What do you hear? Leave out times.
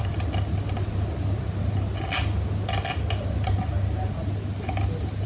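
Scattered faint clicks and short scrapes of small hobby tools working a plastic model car body shell, over a steady low hum.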